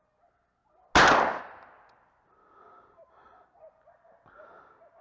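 A single very loud, close gunshot from a hunting gun about half a second in, its report dying away over about a second. Faint dogs barking in the distance before and after it.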